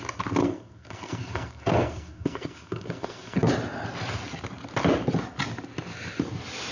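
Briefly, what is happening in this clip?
Shrink-wrapped Panini Mosaic basketball hobby boxes being lifted out of a cardboard case and stacked: plastic wrap crinkling and cardboard rustling, with several soft knocks as boxes bump the case and each other.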